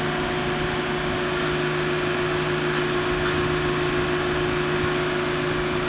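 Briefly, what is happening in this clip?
Diesel engine of a compact tracked crane running steadily at a constant hum.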